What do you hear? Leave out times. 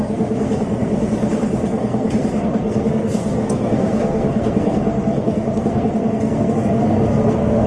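Neoplan N 4416 Centroliner city bus driving, heard from inside the cabin.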